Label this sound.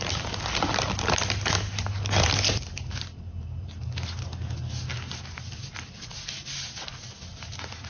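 paper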